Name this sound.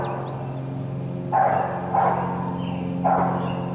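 animal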